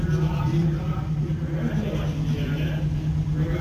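Pure stock dirt-track race car's engine idling with the car stopped: a steady, loud drone heard from inside the cockpit.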